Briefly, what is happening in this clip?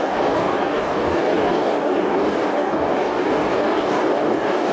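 Metrowagonmash 81-717.6/714.6 metro train running between stations, heard from inside the car by the doors: a steady running noise with a whine held on one pitch over it.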